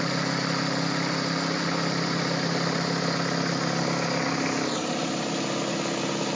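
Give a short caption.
Pressure washer engine running steadily under the loud hiss of water jets from a rotary surface cleaner scrubbing clay roof tiles.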